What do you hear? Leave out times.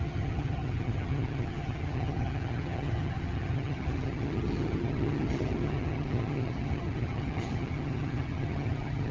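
Yokohama Municipal Subway 3000R train heard from inside the car while running through the tunnel: a steady rumble of wheels on rail with a faint wavering whine from its Mitsubishi IGBT-VVVF traction equipment. A few faint clicks come through now and then.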